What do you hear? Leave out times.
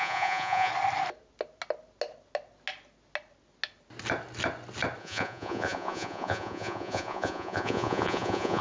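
A stick (immersion) blender motor runs in short bursts in a glass beaker of egg yolks and oil, emulsifying mayonnaise.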